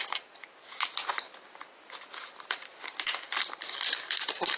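Packaging of a gel eyeliner duo crinkling and tearing as it is opened by hand. Scattered crackles at first, growing denser and louder about three seconds in.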